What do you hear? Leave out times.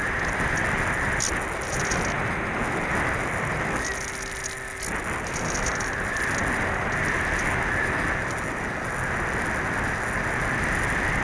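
Electric motor and propeller of an FPV-Raptor 1600 model plane running steadily under wind rush, heard through its onboard camera's microphone.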